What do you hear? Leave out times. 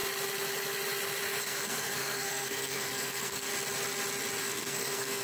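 Line-boring rig running steadily, its motor turning the boring bar as it cuts the welded-up bearing bore in a windmill gearbox head, with a constant whine.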